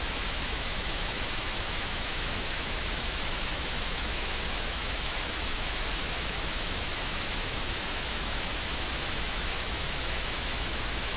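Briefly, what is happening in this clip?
Loud, steady static hiss from a nest cam's audio feed, an even noise across all pitches with no bird calls heard through it.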